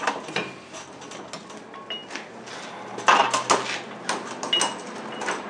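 Metal hand tools clinking and knocking at a car's front brake caliper as its bolts are worked loose, scattered short clicks with a louder cluster of knocks about three seconds in.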